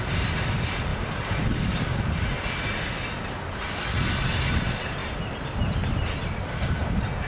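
Wind buffeting the camera's microphone, a rumble that rises and falls in gusts.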